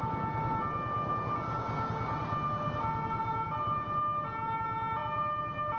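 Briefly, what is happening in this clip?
Ambulance two-tone siren, alternating steadily between a low and a high note, over city traffic noise as the ambulance approaches and passes.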